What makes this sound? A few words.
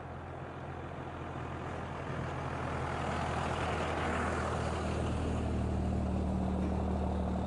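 diesel engine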